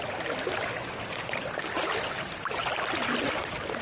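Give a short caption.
Creek water rushing steadily over a shallow riffle.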